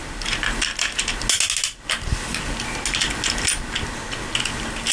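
Plastic Beyblade ripcord ratcheting through a dual launcher in bursts of rapid clicks. Near the end comes a short loud rip as the cord is pulled, launching two tops into a plastic stadium.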